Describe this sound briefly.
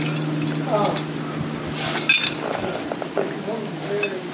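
Metal rope-rescue hardware (carabiners and rigging) clinking faintly a few times.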